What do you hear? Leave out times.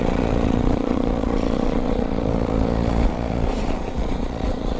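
Motorcycle engine running steadily at cruising speed, heard from the saddle, with wind rushing over the microphone and tyres on a wet road.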